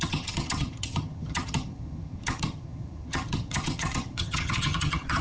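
Typing on a computer keyboard: a run of separate key clicks. There is a pause of about a second around the middle, then a quicker run of keystrokes.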